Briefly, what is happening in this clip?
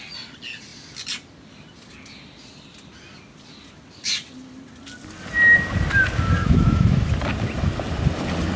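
Birds squawking and calling in short, sharp bursts, over and over.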